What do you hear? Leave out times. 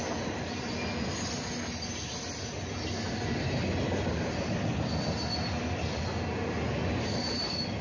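Freight train of tank cars and covered hoppers rolling past, with a steady rumble of wheels on rail.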